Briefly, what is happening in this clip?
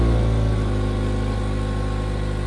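Mazda MX-5 ND's four-cylinder engine on its stock exhaust, cold-started: a brief crank.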